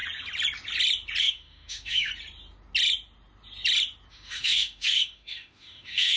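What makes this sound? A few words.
budgie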